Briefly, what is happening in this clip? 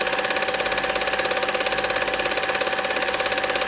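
Cine film projector running steadily: the constant whirr and rattle of its motor and film-advance mechanism, with an unbroken hum-like tone.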